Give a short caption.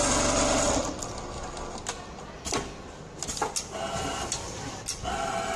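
Richpeace automatic pattern sewing machine stitching slipper pieces in a template.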